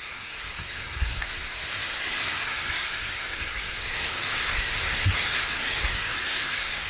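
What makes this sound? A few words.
river rapids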